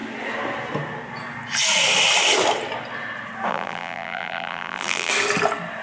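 Bathroom sink faucet run briefly, with water splashing loudly into the basin for about a second, then running again more quietly near the end.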